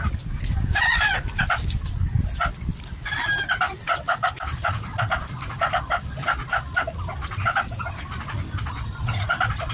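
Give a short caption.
A dog panting in a steady rhythm, over small clicks and scrapes of pliers pulling burnt copper winding out of a planer armature.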